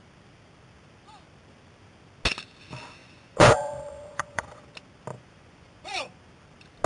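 Shotgun shots at trap: a sharp report about two and a half seconds in, a louder one a second later, and another loud blast near the end from the Browning Silver 12-gauge semi-automatic the camera rides on, with a few light clicks in between.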